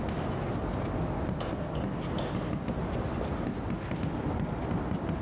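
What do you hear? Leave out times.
Chalk writing on a blackboard: continuous scratching as the chalk drags across the board, broken by many short sharp taps as it strikes the surface.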